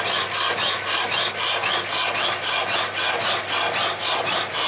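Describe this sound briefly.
Power hacksaw blade cutting through a hard tempered 3/8-inch steel bolt, in a steady, even rhythm of rasping strokes. The machine's belt-driven electric motor hums low underneath.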